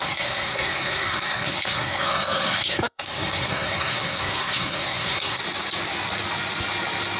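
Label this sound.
frying oil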